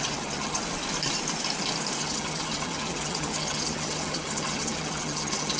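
Steady hiss of fish and chips sizzling in hot oil in a lidded frying pan, with a couple of faint clicks of a fork against a plate.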